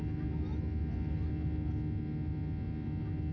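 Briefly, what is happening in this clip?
Boeing 737-800's CFM56-7B turbofan engines at climb power after take-off, heard from inside the cabin over the wing: a steady rumble with several steady humming tones over it.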